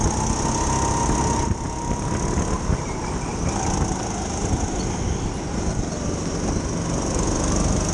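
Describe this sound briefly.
Racing go-kart motor at speed.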